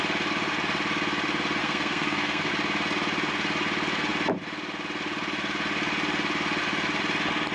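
The gas engine of a portable bandsaw sawmill running steadily at idle while the blade is not cutting. A brief sharp sound comes about halfway through, after which it is a little quieter.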